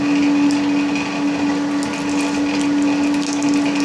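Hand-cranked vertical sausage stuffer pressing meat into a collagen casing, with a few faint clicks, over a steady hum.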